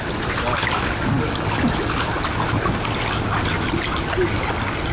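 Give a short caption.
Pool water lapping and splashing gently around a child floating in an inflatable swim ring, with a few small splashes.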